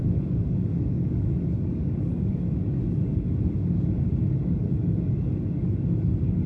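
Steady low rumble inside an airliner cabin from the jet engines and the airflow over the fuselage, during the descent toward landing.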